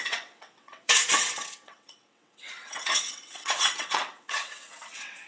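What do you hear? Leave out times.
Metal weight plates clanking and clinking against each other and a plate rack, in several bursts of clatter.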